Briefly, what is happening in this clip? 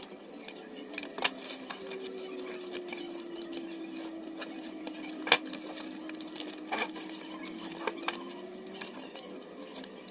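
Aluminium foil paper crinkling and rustling as it is folded and pressed into shape by hand, with a few sharp crackles.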